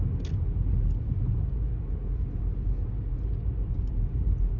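Steady low rumble of a car on the move, with a few faint clicks.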